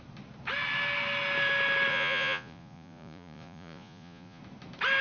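The power-lacing motor in a Nike HyperAdapt 1.0 self-lacing sneaker whirring as it drives the laces. There is one steady whir of about two seconds, then a second short whir of about half a second near the end. Each starts with a quick rise in pitch.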